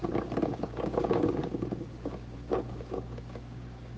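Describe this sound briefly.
Baby potatoes and onions tipped from a plastic tub, tumbling and knocking against one another and onto raw game hens in a cast iron Dutch oven.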